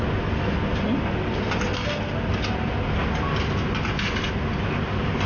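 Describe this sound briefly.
100-yen coins dropped one at a time into the coin slot of an AQUA coin-operated washing machine, each landing with a short click, over a steady low machine hum.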